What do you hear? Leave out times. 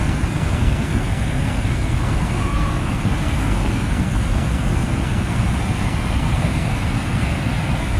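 Floodwater pouring over a concrete dam spillway and churning in the pool below: a loud, steady rush of falling water. The reservoir is in flood, with a heavy flow over the crest.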